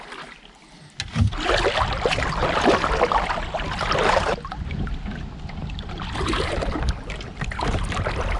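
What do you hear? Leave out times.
Kayak paddle strokes dipping and splashing through the lake water in an uneven rhythm.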